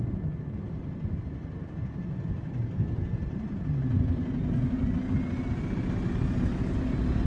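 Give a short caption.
City street traffic: cars and a bus running past close by, a continuous low engine and tyre rumble that swells several times as vehicles go by.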